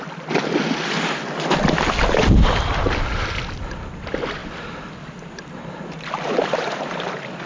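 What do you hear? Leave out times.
Wind buffeting the microphone over running creek water, with two sharp knocks.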